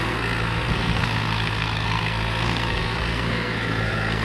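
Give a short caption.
John Deere farm tractor's diesel engine running steadily under load while pulling a plough, heard close from the driver's seat.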